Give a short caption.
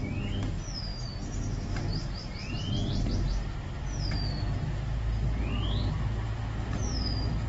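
Birds calling.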